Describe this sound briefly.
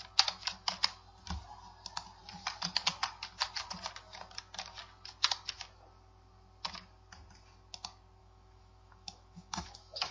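Typing on a computer keyboard: quick runs of keystroke clicks broken by short pauses.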